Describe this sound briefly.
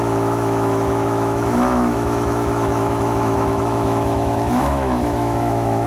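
Honda CBX 1000's air-cooled inline-six running through an aftermarket titanium exhaust, blipped sharply several times, each rev rising and falling quickly.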